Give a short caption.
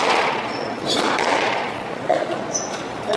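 Squash rally.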